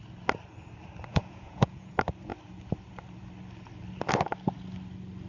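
Green self-balancing hoverboard being ridden over dry grass: a steady low hum with scattered sharp clicks and ticks, a quick cluster of them about four seconds in and a louder knock near the end.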